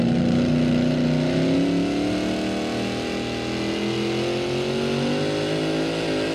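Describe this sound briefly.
Supercharged big-block V8 of a Pro Mod pulling tractor under full load on the sled.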